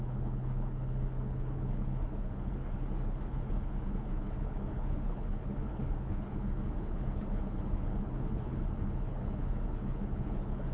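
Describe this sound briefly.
Chevrolet V8 engine droning steadily at cruising speed, over constant tyre and road noise.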